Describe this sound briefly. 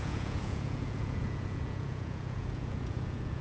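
Motorcycle engine running under way.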